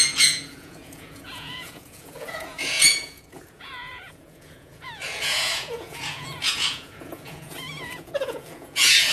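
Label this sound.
parakeet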